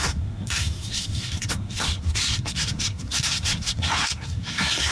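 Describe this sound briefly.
Leca clay pebbles and seramis granules rattling and crunching against a plastic pot as they are poured in and worked around orchid roots: many short clicks and scrapes.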